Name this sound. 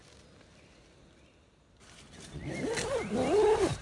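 human groan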